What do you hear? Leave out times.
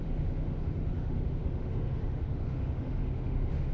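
Diesel engine and running noise of an Enviro400 double-decker bus heard from the upper deck as it drives.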